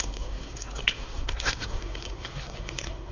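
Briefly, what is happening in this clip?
Close-up eating sounds: a person chewing and biting through mouthfuls of hand-mixed rice and fried spiny gourd, with many short wet clicks and crunches. A steady low hum runs underneath.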